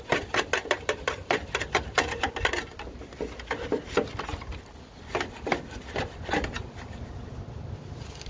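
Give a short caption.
Hand tools and metal parts of an air-conditioning unit being worked on: irregular clicks, knocks and scrapes, over a low steady hum.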